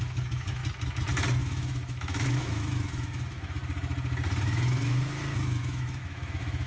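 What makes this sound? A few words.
golf cart engine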